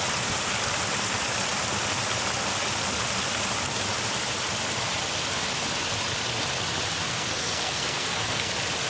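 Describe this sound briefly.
Muddy water running steadily through a shallow channel, an even, unbroken rush of water noise.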